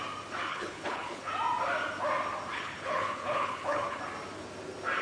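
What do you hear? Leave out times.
A run of faint, short high-pitched yelping and whining calls, one after another, bending in pitch.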